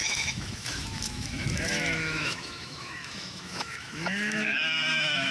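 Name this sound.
sheep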